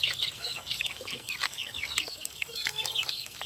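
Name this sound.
chicks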